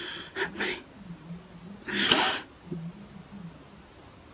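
A man's audible breaths between sentences: two short breaths in the first second and a longer, louder breath or sniff just after two seconds in.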